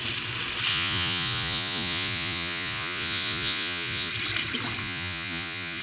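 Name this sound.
water pouring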